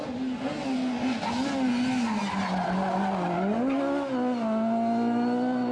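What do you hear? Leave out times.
Rally car engine revving hard as the car slides through a hairpin.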